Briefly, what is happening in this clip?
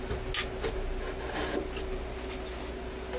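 Light knocks and clicks from the changer board of an Admiral suitcase record player being tilted up out of its case by hand.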